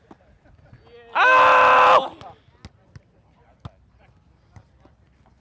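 A loud, held shout, under a second long, about a second in, with a few faint short knocks before and after it.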